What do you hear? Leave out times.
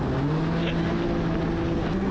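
Personal watercraft (jet ski) engine running hard at speed, its pitch stepping up a couple of times, over wind and spray noise.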